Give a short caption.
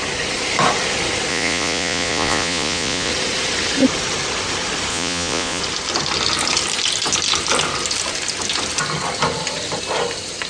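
Pastry triangles deep-frying in hot oil in a pan: a steady sizzling fizz.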